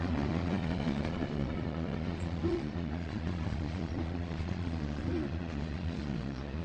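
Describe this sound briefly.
A manifest freight train's cars rolling past close by: a steady rumble of steel wheels on rail.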